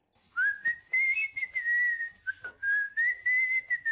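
A whistled tune: one clear high note that starts about half a second in, wavers up and down in pitch and holds on with short breaks, over light clicks.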